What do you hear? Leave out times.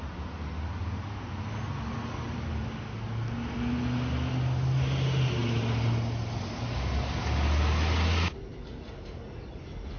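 Three short clips cut together.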